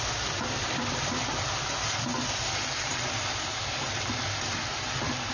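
Cubed potatoes and green beans sizzling in a metal kadai while a spatula stirs and turns them, with repeated scrapes and light knocks against the pan. The vegetables have begun to catch on the bottom of the pan.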